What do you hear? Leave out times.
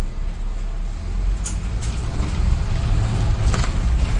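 City bus heard from on board: engine and road noise while rolling.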